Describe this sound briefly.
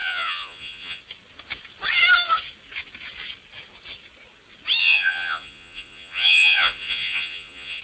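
Black-and-white cat meowing over and over to be let in the house.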